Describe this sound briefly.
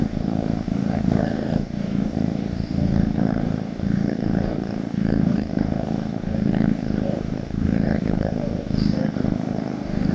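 Four-month-old British Shorthair kitten purring steadily close to the microphone, the purr swelling and easing with each breath.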